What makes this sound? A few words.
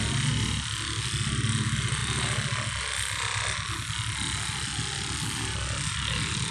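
massage gun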